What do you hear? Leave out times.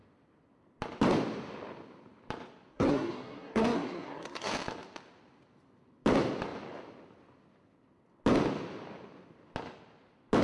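25-shot fireworks cake firing in sequence.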